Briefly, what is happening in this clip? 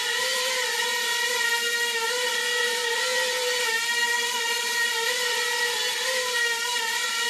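Small coaxial copter's motors and propellers whining steadily in a hover.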